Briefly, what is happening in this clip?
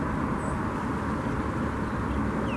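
American robin singing.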